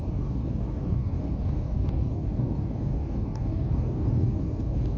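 Airplane cabin noise on the approach to landing: a steady low rumble of engines and rushing air heard from inside the cabin.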